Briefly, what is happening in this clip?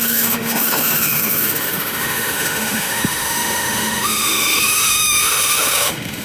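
Whine of an RC rock crawler's electric motor and geartrain, rising and falling in pitch with the throttle: a long falling sweep.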